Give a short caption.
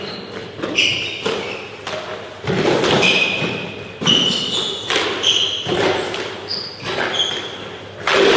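A squash rally.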